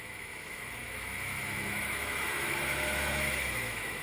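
A coach bus driving past, its engine and tyre noise swelling to a peak about three seconds in and then fading.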